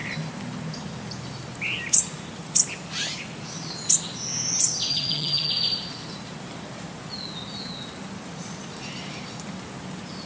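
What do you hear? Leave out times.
Birdsong laid over the pictures as a loop.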